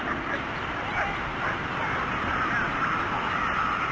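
Birds calling in the distance, many short wavering chirps overlapping, over a steady outdoor hiss.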